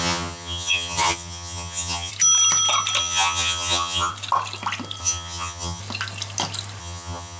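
Soy sauce poured from a bottle into a small ceramic bowl of chopped herbs and spices, trickling and dripping with small clicks. A bell-like ring starts about two seconds in and fades out over about three seconds. A steady low hum runs underneath.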